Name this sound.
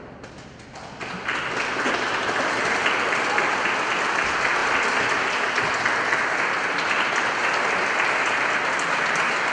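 crowd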